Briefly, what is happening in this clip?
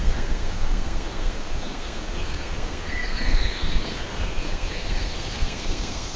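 Songbirds singing.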